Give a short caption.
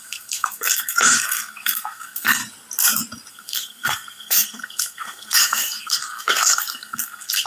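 Close-miked wet chewing and squishing of yoghurt-soaked samosa chaat, with a spoon scraping the plate.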